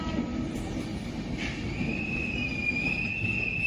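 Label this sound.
train horn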